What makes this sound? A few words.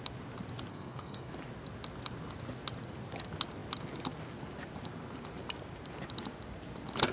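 high-pitched tone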